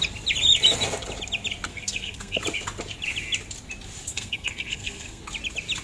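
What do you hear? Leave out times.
Month-old chicks peeping and clucking: runs of fast, high cheeping go on throughout, with a few short taps and scrapes.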